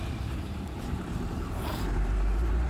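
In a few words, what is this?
street ambience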